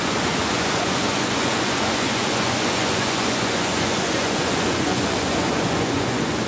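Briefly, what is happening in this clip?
Ocean surf breaking and washing up the shore: a steady rushing wash of noise that swells a little now and then.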